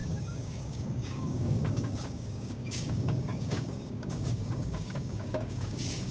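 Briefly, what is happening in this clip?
Scattered light metallic clicks and taps from hand work on the open cylinder head of an Isuzu 4HF1 diesel engine, over a steady low rumble.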